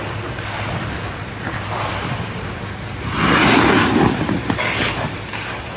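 Hockey skate blades carving and scraping on ice in strides, with a louder, longer scrape about three seconds in.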